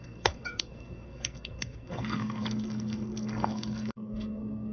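A metal fork mashing ripe banana in a glass bowl, with several sharp clinks of the fork against the glass, one ringing briefly. About two seconds in this gives way to a soft squishing of thick batter being folded with a silicone spatula over a steady low hum.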